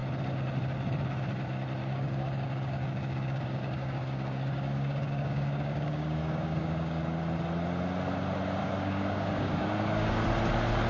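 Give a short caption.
Bailey-Moyes Dragonfly ultralight's engine and pusher propeller running on the ground.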